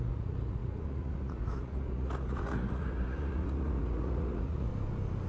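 Steady low rumble of a motor vehicle's engine and road noise, with a couple of brief clicks about two and two and a half seconds in.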